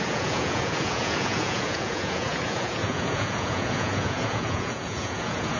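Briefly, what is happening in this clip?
A rocky mountain stream rushing over stones, a loud, steady flow of water.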